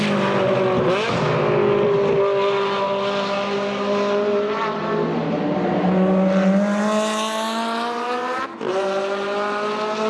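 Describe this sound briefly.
Race car engines at full throttle on track, led by the Ferrari 360 GTC's 3.6-litre V8: the revs climb and drop back through a run of quick upshifts.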